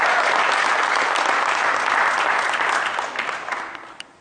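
Congregation applauding. The clapping fades away over the last second and a half.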